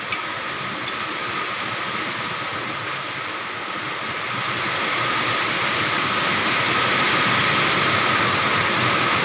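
Steady rain falling, a continuous hiss that grows heavier about four and a half seconds in.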